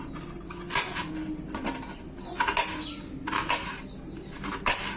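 Kitchen knife slicing a red onion on a metal plate: a handful of sharp, irregular taps as the blade strikes the plate, with quieter scraping of the cuts between them.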